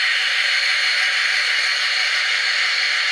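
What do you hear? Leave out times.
Model DB class 219 diesel locomotive running steadily past: a constant hiss-like drone from its sound decoder and running gear, with a faint steady high whistle.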